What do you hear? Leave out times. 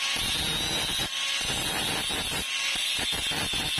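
Angle grinder with a cut-off disc cutting stainless steel tube, the metal shrieking under the disc.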